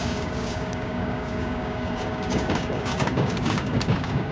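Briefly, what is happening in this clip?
Tohoku Shinkansen train running along the platform, heard from a seat inside the carriage.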